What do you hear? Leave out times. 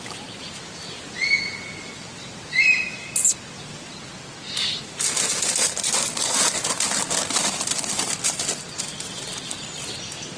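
Short, sharp calls of Eurasian coots on the pond, heard a few times.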